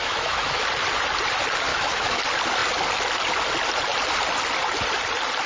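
Steady rushing, trickling noise like running water in a stream, fading in and then fading out near the end.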